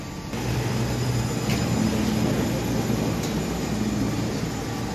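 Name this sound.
car engine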